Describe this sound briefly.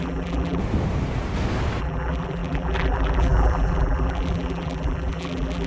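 Thunderstorm.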